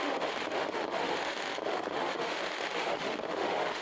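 A long string of firecrackers going off in a rapid, continuous crackle of many small bangs.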